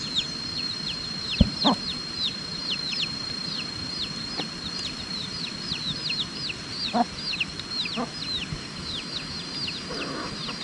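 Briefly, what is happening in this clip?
Outdoor rural ambience.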